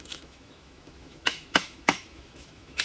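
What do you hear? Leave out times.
A metal blade scraping and striking against rock.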